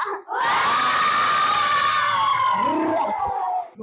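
A group of schoolchildren cheering and shouting together in one long, loud cry that starts about half a second in, its pitch slowly falling, and breaks off just before the end.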